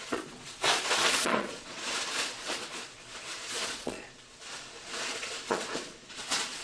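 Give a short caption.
Irregular rustling, scraping and knocking of things being handled and moved about.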